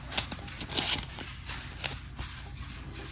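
Panini Select WWE trading cards being handled and set down on a playmat: scattered light taps and slides of card stock, over a low steady hum.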